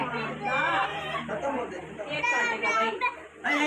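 Several people talking at once, children's voices among them.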